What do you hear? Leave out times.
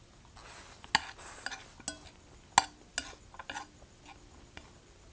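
Eating Indomie Mi Goreng fried noodles with chopsticks: scattered sharp clicks of the chopsticks against a plate.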